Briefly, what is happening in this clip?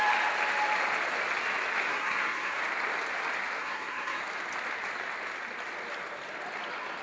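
Audience applauding in a large hall.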